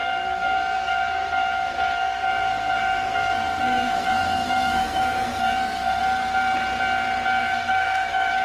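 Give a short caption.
Japanese level-crossing alarm ringing with steady tones.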